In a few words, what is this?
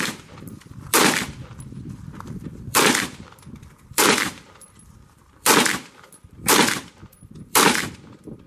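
rifle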